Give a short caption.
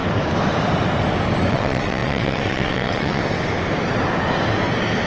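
Boeing 747-400's four turbofan engines at takeoff thrust as the jet lifts off and climbs away: a loud, steady jet noise, heaviest in the low end, with a faint shifting whine on top.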